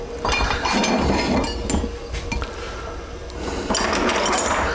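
Metal still parts, column sections and tubing, clinking and clattering together as they are picked through and lifted, in two spells: one starting about half a second in, another around four seconds in.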